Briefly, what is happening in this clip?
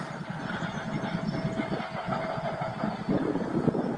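Steady low rumble of distant machinery outdoors.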